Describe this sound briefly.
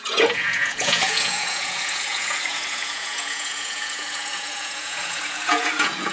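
Toilet flushing.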